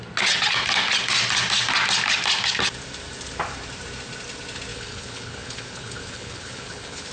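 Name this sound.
whisking and frying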